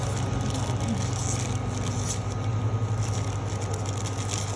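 Shabu broth bubbling at a rolling boil in a divided stainless-steel hot pot, a dense fine crackle over a steady low hum.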